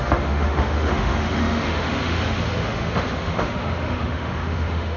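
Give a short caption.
Passenger car of the Botchan train replica rolling along street tram rails: a steady low rumble with irregular clacks as the wheels cross rail joints.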